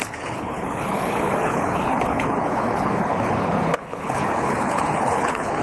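Skateboard wheels rolling on a concrete bowl, a steady rumbling hiss, broken by a sharp click and a brief drop in level about four seconds in.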